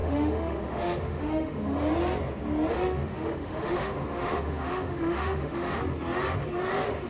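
Cadillac CTS-V coupe's supercharged V8 held at high revs during a burnout, its pitch rising and falling over and over, about every half second, over the hiss of spinning rear tyres.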